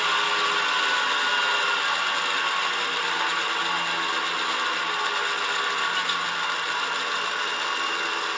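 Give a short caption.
Quantum 2040 8-inch hard drive's AC spindle motor and platters winding down, a multi-tone whine that slowly falls in pitch and fades. The platters coast freely because the drive's brake is not connected.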